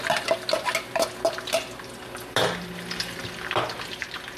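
Sliced garlic frying in hot oil in a metal wok while a spatula stirs it, scraping and tapping quickly against the pan over a faint sizzle. Two louder knocks on the wok follow, about two and three and a half seconds in, the first ringing briefly.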